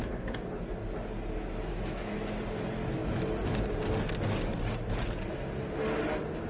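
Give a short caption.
Car engine pulling away and accelerating, heard from inside the cabin, with road noise building and the engine pitch rising and falling through the gears.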